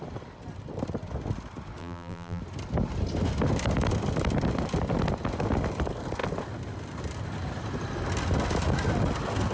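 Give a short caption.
Riding aboard a roller coaster train: wind buffeting the microphone over the rumble and clatter of the train's wheels on the steel track.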